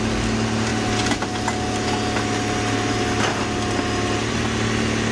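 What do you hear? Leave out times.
Car crusher's engine and hydraulic press running steadily under load as the lid presses down on a stack of cars.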